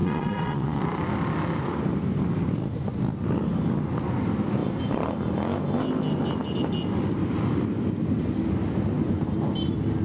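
A parade of cruiser motorcycles rumbling steadily past one after another, with an engine revving up about five and a half seconds in.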